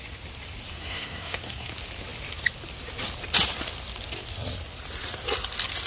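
Dry leaf litter and twigs rustling and crackling in short scattered bursts as a baby monkey and a person move on the forest floor, loudest in a brief crackle about three and a half seconds in and a cluster of crackles near the end.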